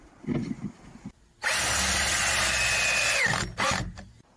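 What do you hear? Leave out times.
Cordless drill driver driving screws into timber.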